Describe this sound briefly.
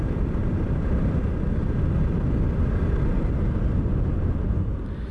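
Steady wind rush buffeting the helmet microphone of a moving Bajaj Pulsar NS200 motorcycle, with the engine running underneath.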